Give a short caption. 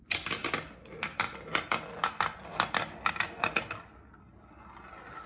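Mouse Trap board game contraption running: a fast run of plastic clicks and clatters as the parts move and a small metal ball drops.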